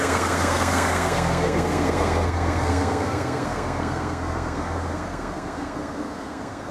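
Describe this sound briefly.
Irish Rail 29000 class diesel multiple unit passing along the platform, its engine and wheels on the rails.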